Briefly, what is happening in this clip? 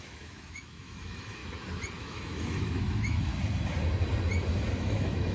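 Covered hopper cars of a Union Pacific freight train rolling past, steel wheels running on the rails.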